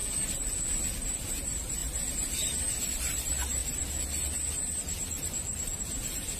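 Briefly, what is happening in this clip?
Steady wind noise on the microphone, a continuous low rumble, with a high-pitched insect drone held on one note throughout.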